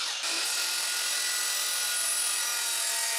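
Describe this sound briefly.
DeWalt sliding miter saw running with a steady whine as its blade cuts through a half-inch polyethylene cutting board.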